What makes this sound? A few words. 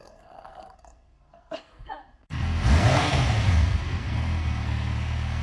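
burp, motorcycle engine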